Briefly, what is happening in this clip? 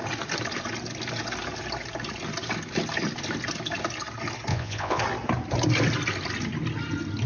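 Kitchen tap running into a sink, water splashing on grapes being rinsed in a plastic basket.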